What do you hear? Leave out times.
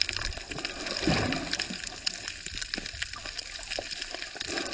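Underwater ambience recorded on a reef: a muffled, continuous wash of moving water with a steady crackle of many small clicks, and now and then a low swell of water moving past the camera housing.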